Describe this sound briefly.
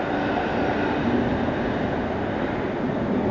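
Istanbul M6 metro train pulling out of an underground station, its motors' whine rising slowly in pitch as it gathers speed.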